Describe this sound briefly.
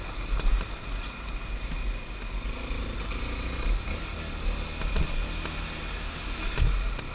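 Honda XR250 Tornado dirt bike's single-cylinder four-stroke engine running as the bike is ridden along a rough dirt track, with a steady rumble and hiss and a few short knocks.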